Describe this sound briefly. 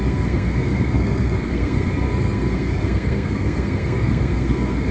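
Hotpoint SUTCD97B6PM tumble dryer running: the motor and fan hum steadily with a thin constant whine while the drum turns the clothes.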